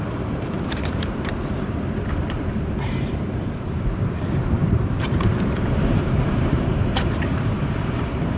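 Wind buffeting the microphone with a steady low rumble, over surf on a rocky shore, with a few scattered sharp clicks.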